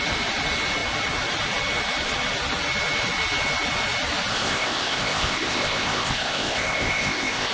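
Steady rushing machinery noise, with a faint high whine that comes and goes.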